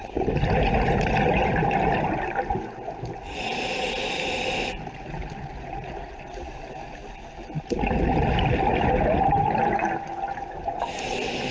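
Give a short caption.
Scuba diver breathing through a regulator underwater.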